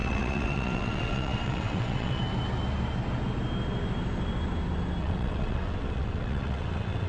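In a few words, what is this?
diesel locomotive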